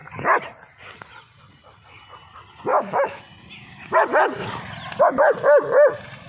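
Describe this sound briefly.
Dogs barking in short single barks during rough play-wrestling.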